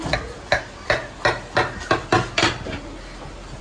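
Knife cutting a baked lasagna in its baking dish, its blade knocking sharply against the dish about three times a second. The knocks stop about a second before the end.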